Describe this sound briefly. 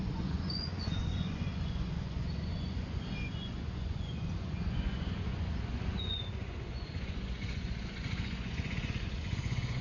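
Motor traffic in floodwater: the engines of scooters, motorcycles and auto-rickshaws running with a steady low rumble as they move slowly through the water, with short high chirps scattered through.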